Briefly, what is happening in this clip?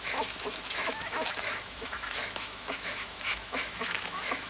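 Newborn Siberian husky puppy making small, irregular squeaks and snuffling breaths.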